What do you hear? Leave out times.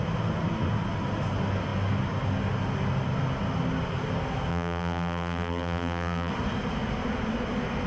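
Steady, echoing roar of an indoor waterpark hall: running water and machinery noise.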